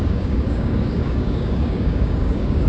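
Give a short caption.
New York City Subway Q train running: a steady low rumble.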